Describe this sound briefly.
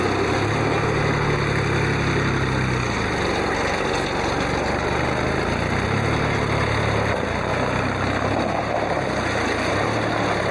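Diesel engine of a Mitsubishi MTE2000D compact tractor running steadily as the tractor drives.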